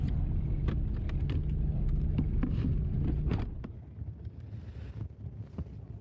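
A boat's engine hums steadily under scattered clicks and knocks of gear on the deck. After about four seconds this gives way to a quieter rush of wind on the microphone and sea, with a few light clicks.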